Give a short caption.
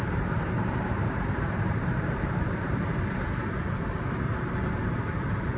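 A car driving at a steady speed: continuous road and engine noise, heaviest in the low range and unchanging throughout.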